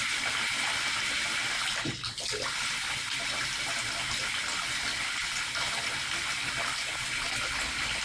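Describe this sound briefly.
Washbasin tap running a steady stream of water into a ceramic sink and its drain, with a continuous splashing hiss.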